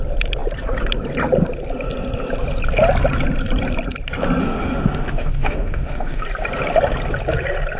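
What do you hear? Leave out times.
Underwater sound through a submerged GoPro Hero 7 Black over a shallow reef: water sloshing and gurgling, with many sharp clicks and crackles throughout.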